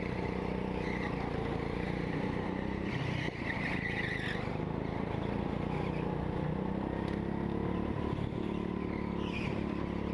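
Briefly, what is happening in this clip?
Go-kart engine heard from on board, rising and falling in revs through a lap of an indoor track.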